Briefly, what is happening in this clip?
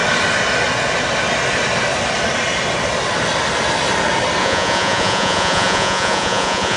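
Twin-nozzle MAP gas torch burning with a steady hiss while a copper pipe joint is brazed.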